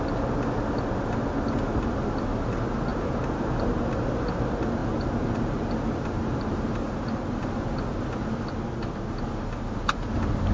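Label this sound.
turn signal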